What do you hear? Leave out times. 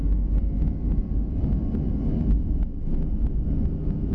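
Inside the cabin of a Boeing 737-400 on takeoff: its CFM56 jet engines run at takeoff thrust over a heavy rumble from the runway.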